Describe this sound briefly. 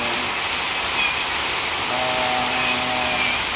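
Handheld electric rotary carving tool running against wood, a steady noisy whir with no breaks.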